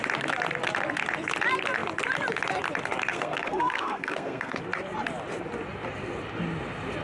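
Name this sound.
clapping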